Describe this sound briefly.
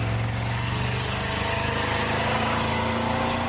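Old Ford F100 pickup's engine, heard from inside the cab and running loud with its exhaust taken off, accelerating.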